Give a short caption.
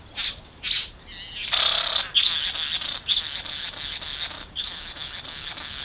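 Young green male satin bowerbird calling at its bower.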